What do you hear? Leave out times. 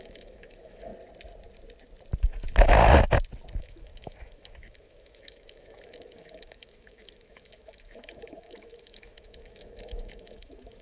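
Muffled underwater sound of a snorkeler's action camera in its waterproof housing: water sloshing and knocking on the case.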